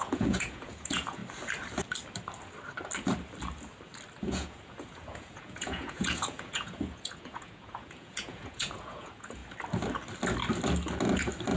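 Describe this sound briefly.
Close-up chewing and mouth smacks of someone eating rice and curry by hand, with the fingers working the rice on a steel plate: irregular short wet clicks and smacks throughout.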